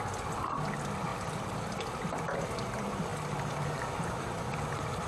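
High-pressure drain jetter's pump running with a steady low hum and rushing water, with a few short clicks and knocks in the first half as its control panel is worked.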